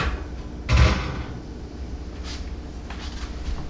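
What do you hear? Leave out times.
Scattered knocks and clunks of kitchen work, about five in all, over a low steady hum.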